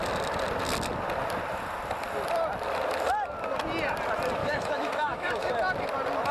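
Steady rush of wind and tyre noise on a camera mounted on a road racing bike riding in a pack. From about two seconds in, riders' voices call out in short cries over it.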